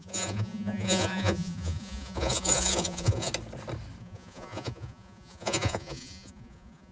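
Hand socket ratchet wrench clicking in several bursts as bolts are run down into a steel mounting bracket.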